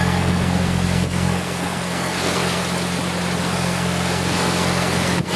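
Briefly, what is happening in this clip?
Heavy rain pouring down in a thunderstorm, loud and steady, with a low hum underneath.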